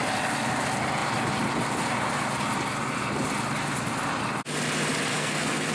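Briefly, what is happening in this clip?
Bizon Rekord Z058 combine harvester running steadily while harvesting oats: its six-cylinder diesel engine together with the threshing machinery. The sound eases a little as the combine draws away.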